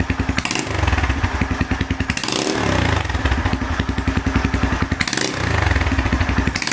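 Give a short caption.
Honda Grom's 125 cc single-cylinder engine, standing still, through an OVER Racing TT-Formula RS full-titanium exhaust: idling with several short throttle blips.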